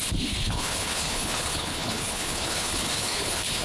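Steady outdoor background noise, a low rumble with hiss, with a few brief low thumps in the first second.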